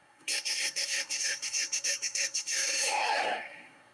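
A man's breathy, stifled laugh: a quick run of about a dozen short breath pulses, then a longer voiced exhale about three seconds in.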